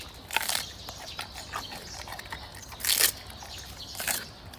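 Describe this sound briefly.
Giant panda chewing a bamboo shoot: irregular crunches and snaps of the fibrous shoot between its teeth.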